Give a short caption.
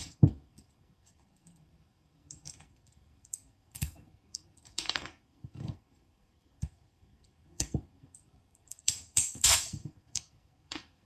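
Round-nose pliers working the spot-welded metal connection strips off cylindrical 18650 lithium-ion cells: irregular sharp metallic clicks, snaps and short scrapes. Now and then a cell or a scrap of strip clinks down on the table.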